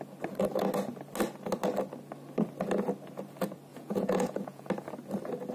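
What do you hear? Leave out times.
Screwdriver tightening a metal hose clamp around a corrugated plastic hose.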